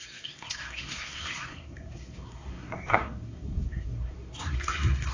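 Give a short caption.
Milk pouring from a cup into a glass bowl, a faint splashing trickle.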